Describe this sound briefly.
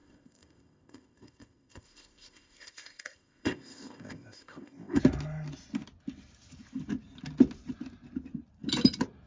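Irregular metallic clinks, knocks and clatter of a gas valve, black iron gas pipe and a pipe wrench being handled and set down on a plywood floor.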